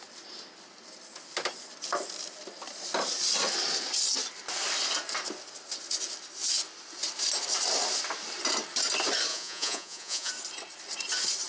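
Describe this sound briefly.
Gloved hands fitting a new CV axle's inner joint into its housing: irregular light metallic clicks, scrapes and rubbing, with short quieter pauses.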